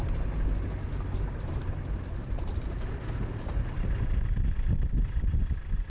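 Land Rover Defender driving slowly over a rocky track: steady low engine and road rumble with scattered small clicks and rattles.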